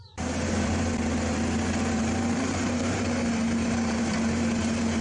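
Caterpillar crawler bulldozer's diesel engine running steadily with a constant hum as the machine pushes broken rock with its blade. The sound cuts in abruptly about half a second in.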